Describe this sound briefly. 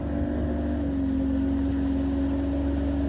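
A 135 hp two-stroke V6 Mercury outboard running under way.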